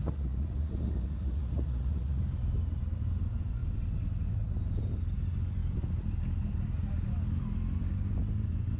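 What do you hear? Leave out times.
Heavy wind rumble on the helmet camera's microphone over a BMW R1200GS boxer-twin engine running down a mountain road.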